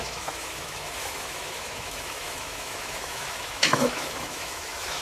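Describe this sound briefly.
Sausage, onions and peppers frying in a cast-iron Dutch oven, with a steady sizzle.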